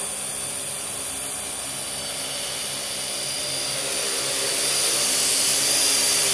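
Parrot AR.Drone 2.0 quadcopter's four rotors whining steadily in flight while carrying a half-pound (200 g) load, which it handles without strain. The whine grows louder over the second half as the drone flies closer.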